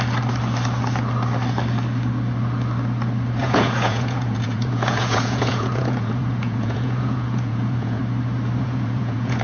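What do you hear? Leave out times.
Fingers handling and turning a cardboard snack box, with soft rubbing and scraping on the carton.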